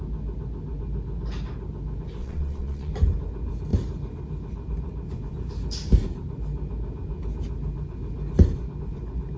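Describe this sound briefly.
Hand cross-stitching: a needle and floss being drawn through evenweave fabric.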